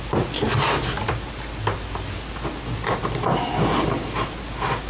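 Irregular light clicks and taps of alligator-clip test leads being handled and clipped onto the spade terminals of a small HVAC capacitor.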